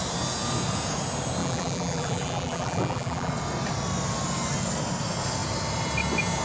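Distant buzz of a small electric-powered model airplane, an E-flite UMX Timber's motor and propeller, in flight; its faint whine slides slowly in pitch as it passes.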